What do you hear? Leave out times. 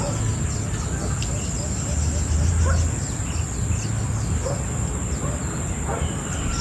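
Outdoor evening ambience: scattered short bird chirps over a steady low hum, with a faint steady high-pitched buzz above.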